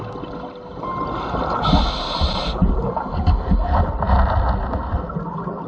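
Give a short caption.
Underwater ambience picked up through a dive camera's housing: a low rumbling water noise.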